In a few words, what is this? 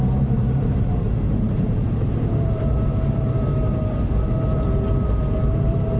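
bus engine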